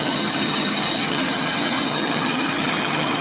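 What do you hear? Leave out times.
Air ambulance helicopter running on the ground, its turbine engine and rotor turning: a steady high whine over a loud even rush.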